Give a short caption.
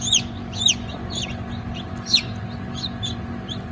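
Newly hatched chicks peeping inside an incubator.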